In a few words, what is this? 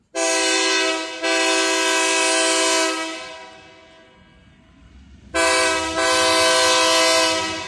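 train horn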